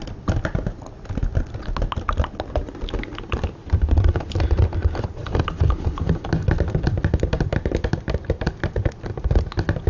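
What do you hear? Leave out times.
Fingertips tapping rapidly on a cardboard Funko Pop box held close to the microphone: a dense run of light taps.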